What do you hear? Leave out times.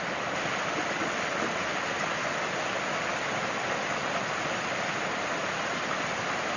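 Steady rush of a stream and small waterfall.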